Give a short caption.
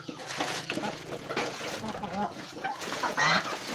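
A mixed flock of chickens, ducks and geese feeding together, clucking and chattering without pause. A handful of sharp, loud calls stand out from the chatter.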